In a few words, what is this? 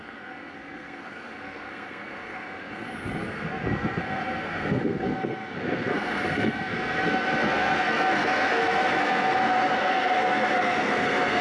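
freight train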